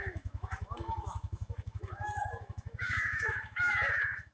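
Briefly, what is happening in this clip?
Crows cawing.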